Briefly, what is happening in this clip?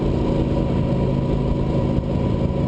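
Cruiser motorcycle engine running steadily at highway cruising speed, with a constant low rush of noise underneath.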